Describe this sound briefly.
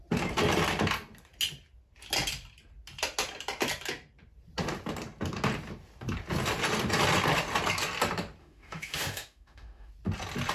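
Plastic Playmobil toy train parts being handled and set down, clattering and knocking together, with small plastic bags of parts rustling. The noises come in irregular bursts with short pauses between.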